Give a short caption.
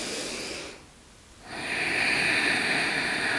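A woman breathing audibly in and out while she moves.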